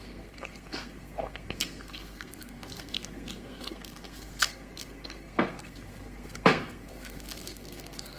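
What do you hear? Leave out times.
Close-miked eating: chewing and wet mouth clicks and smacks as paratha soaked in chicken curry and tandoori chicken are bitten and chewed. Sharp clicks come irregularly throughout.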